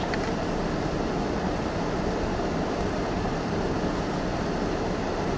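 A stopped vehicle's engine idling, a steady low rumble heard from inside the cab through the dashcam's microphone.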